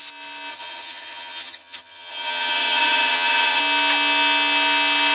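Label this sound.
compressed air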